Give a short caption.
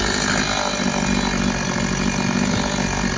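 Chainsaw cutting into the crown of a coconut palm.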